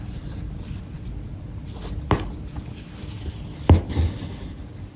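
Needle and embroidery thread drawn through fabric stretched taut in an embroidery hoop: faint rubbing with two sharp ticks about a second and a half apart, the second followed by a smaller one.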